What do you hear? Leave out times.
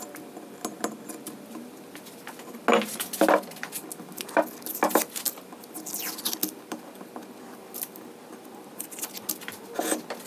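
Masking tape being peeled and crumpled off freshly painted cast-iron vise parts, with rustling and tearing of the tape and scattered sharp knocks and clinks as the metal parts are handled and set down on a wooden bench.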